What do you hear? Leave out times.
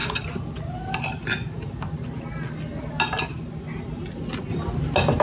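Metal spoon and fork clinking and scraping against a glass bowl and a ceramic plate while eating, in irregular clusters of sharp clinks.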